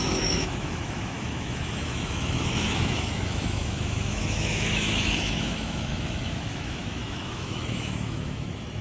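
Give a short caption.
Road traffic on a town street, cars and motorcycles going by, swelling and fading several times over a steady rumble.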